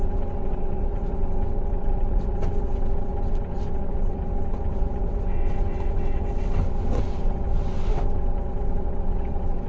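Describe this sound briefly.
Vehicle engine idling with a steady, even hum, heard from inside the stationary vehicle.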